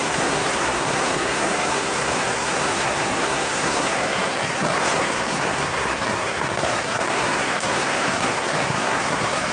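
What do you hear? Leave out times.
Heavy rain pouring steadily, heard from inside a hunting ground blind.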